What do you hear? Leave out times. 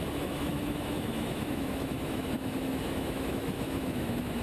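Kawasaki Ninja 250 motorcycle's parallel-twin engine pulling up through the gears. Its pitch rises and falls several times.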